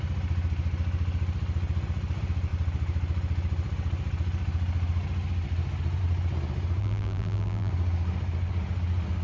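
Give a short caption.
KTM Duke 390's single-cylinder engine starting up and settling into a steady idle on its standard exhaust, a little bit quiet for a single.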